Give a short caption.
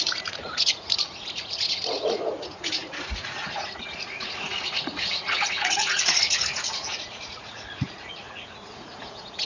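Small clicks and scraping from hands working with a bottle and containers over a bucket, with birds chirping in the background.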